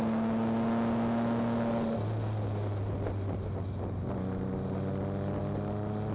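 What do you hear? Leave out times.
Motorcycle engine heard from the bike while riding.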